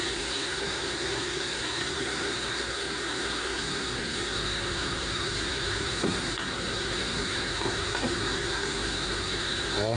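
Cylinder head seat machine running steadily, a constant noise with a high thin whine over a lower hum, with a few light ticks in the second half.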